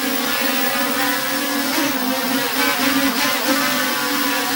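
Small foldable quadcopter's propellers buzzing steadily as it hovers and turns in the air, the pitch wavering slightly now and then as the motors change speed.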